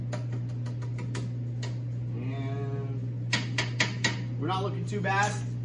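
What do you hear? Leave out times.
Steady low hum of a commercial kitchen motor.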